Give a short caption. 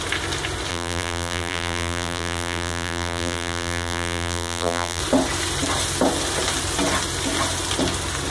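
Chopped shallots, dried red chillies and curry leaves sizzling in hot oil in a non-stick frying pan.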